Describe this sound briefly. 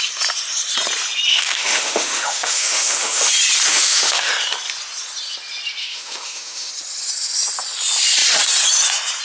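Radio-controlled dynamic-soaring gliders making repeated fast passes.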